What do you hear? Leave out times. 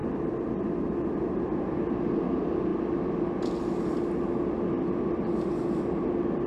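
Steady drone of the running forge, with a constant low hum.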